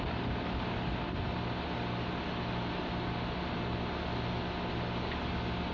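Compressor running steadily: a continuous mechanical hum with a constant high tone over it.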